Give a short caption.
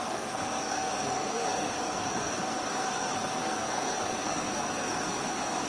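CNC turning machine running a cut under flood coolant: a steady rush of spraying coolant and machining noise with two constant whines from the spindle and tooling, one mid-pitched and one high.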